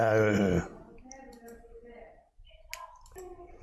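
A man's drawn-out hesitant voice sound for under a second, then quiet faint murmuring with a single sharp click about three seconds in.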